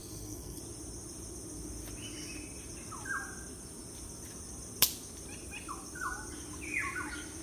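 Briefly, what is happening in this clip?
Outdoor nature ambience: a steady high insect chorus.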